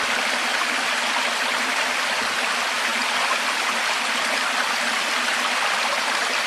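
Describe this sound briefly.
Small stream running over mossy rocks, a steady rushing and trickling of water.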